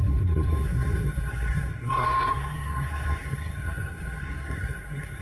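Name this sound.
crow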